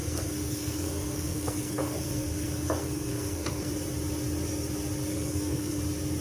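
A steady low mechanical hum with a constant tone, and over it a handful of faint taps of a wooden spatula against a nonstick frying pan as minced pork is stirred.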